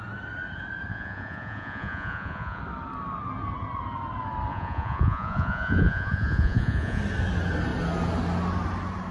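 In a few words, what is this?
siren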